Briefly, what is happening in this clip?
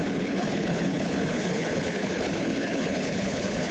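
EP05 electric locomotive hauling a train of passenger coaches passing at speed.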